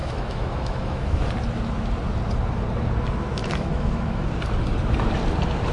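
Steady low rumble of wind buffeting the microphone over flowing river water, with a few faint ticks.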